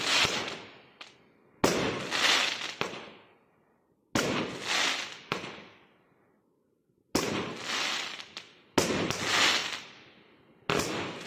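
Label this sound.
firework cake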